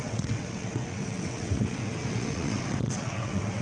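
Outdoor background noise with light wind on the microphone, and a few faint knocks and clicks of handling as the camera moves around the car.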